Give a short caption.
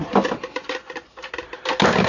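Plastic Lego bricks and Technic parts clicking and rattling as the front section of a Lego module is pried off by hand.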